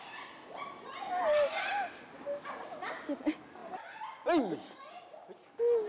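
Distressed human cries and wails over a noisy commotion of voices, with several short cries that fall sharply in pitch.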